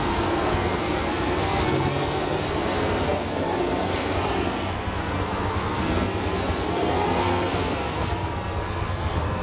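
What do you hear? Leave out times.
Diesel locomotives of an approaching freight train, heard as a steady low rumble mixed with outdoor city noise.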